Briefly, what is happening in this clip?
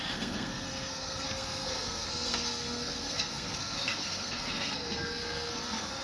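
Caterpillar 320C hydraulic excavator working: diesel engine and hydraulics running steadily under load, with a whine that wavers up and down in pitch as it digs and swings. Scattered knocks come from soil and rocks landing in a dump truck's steel bed.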